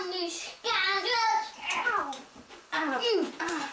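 Children's high-pitched voices, talking or calling out, words not made out.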